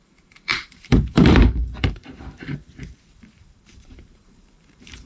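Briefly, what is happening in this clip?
Side cutters clicking and tearing as they strip back the plastic outer covering of an electric hedge trimmer's power cable.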